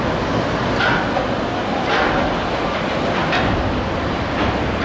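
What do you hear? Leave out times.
A cargo ship launched sideways into a river.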